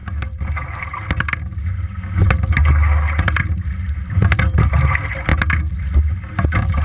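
Sculling in a single scull, heard from a camera mounted just outboard of the oarlock. A steady low wind rumble on the microphone runs under water rushing and splashing, which swells about every two seconds with each stroke. Many sharp knocks and clicks come from the oars and rigging.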